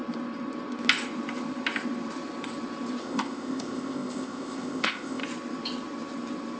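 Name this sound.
frying garlic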